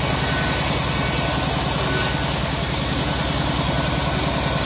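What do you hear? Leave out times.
Homemade vertical bandsaw mill running steadily with a low hum, its blade ripping through a length of teak heartwood as the board is fed past it.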